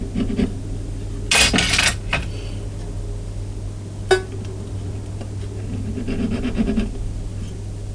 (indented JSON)
{
  "title": "largo cesare reduzzi 5 - Mirko Ceccaroli accordion repair workshop",
  "date": "2018-03-27 16:25:00",
  "description": "tuning an accordion in my laboratory",
  "latitude": "41.85",
  "longitude": "12.41",
  "altitude": "53",
  "timezone": "Europe/Rome"
}